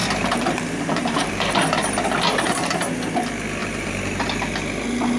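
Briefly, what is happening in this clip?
Caterpillar backhoe loader's diesel engine running under hydraulic load while digging, its pitch dipping and recovering as the arm works.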